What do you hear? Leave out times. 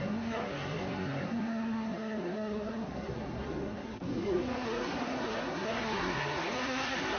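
Aprilia RSV4 R's V4 engine through an SC Project exhaust, run hard on a rear-wheel dyno. The revs repeatedly climb and drop back as it shifts.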